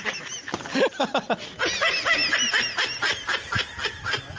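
Several men laughing hard in quick, uneven bursts, some laughs rising into high squeals.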